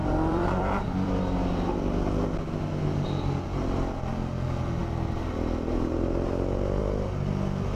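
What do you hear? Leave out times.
Motorcycle engine heard from the rider's own bike, revving up and easing off again and again as it pulls away and shifts gears in slow city traffic, over a constant low rumble.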